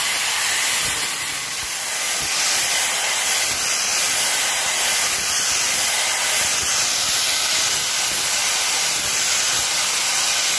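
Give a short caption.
Handheld angle grinder with a sanding disc grinding down a wooden knife handle.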